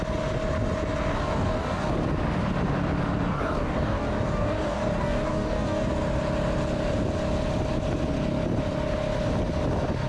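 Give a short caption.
Honda Rebel 500's 471 cc parallel-twin engine running at road speed, heard from the saddle over wind and road noise.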